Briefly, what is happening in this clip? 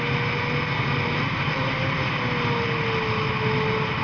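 Yamaha YZF-R6's inline-four engine pulling hard at high speed.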